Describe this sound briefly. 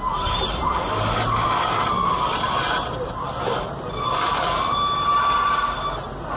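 Hydraulic RC model wheel loader at work: its electric motors and hydraulic pump whine.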